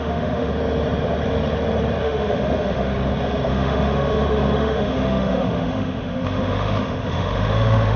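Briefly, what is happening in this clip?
Kubota DC-95 GM rice combine harvester running.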